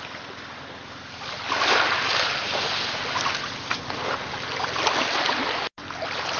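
Small waves washing on a pebble beach, a broad rushing surge that swells about one and a half seconds in and holds, with an instant's dropout near the end.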